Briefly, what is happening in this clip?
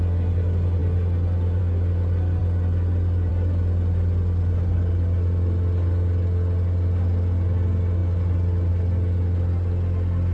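Mooney M20 single-engine piston airplane on its takeoff roll at full power, heard from inside the cockpit: a loud, steady deep engine and propeller drone.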